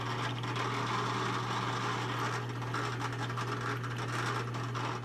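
Benchtop drill press running, its motor giving a steady hum, while the bit drills an oil-lubricated pilot hole through a thin sheet-metal disc. The sound stops abruptly near the end.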